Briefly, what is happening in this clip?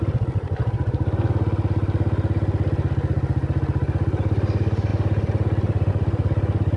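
Small motorcycle engine running steadily under way, a fast, even pulse that holds through the whole stretch.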